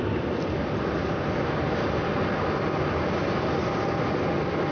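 Gulfstream G650 business jet taxiing, its twin turbofan engines at low taxi thrust giving a steady rumble and hiss with a faint whine.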